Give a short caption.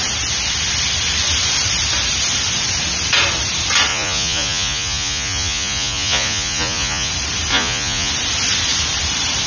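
Marinated sirloin steak sizzling on a hot flat-top griddle.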